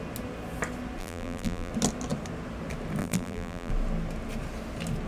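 Trading cards being handled and flipped through by hand, making light, irregular clicks and taps, the loudest a little past one and a half seconds in.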